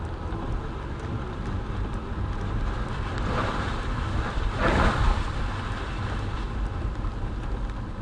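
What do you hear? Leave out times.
Car cabin road noise on a wet road: a steady low rumble of the engine and tyres.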